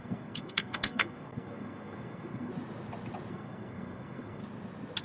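Computer keyboard keystrokes in short clusters: a quick run of about five taps around a second in, two more near three seconds, and a couple near the end, over faint room hiss.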